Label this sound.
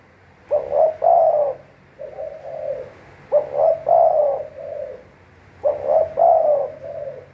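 spotted dove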